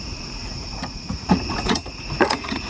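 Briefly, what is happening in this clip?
Crickets chirping steadily, with irregular clicks, taps and light clatter of hands and tools working on parts in a car's engine bay.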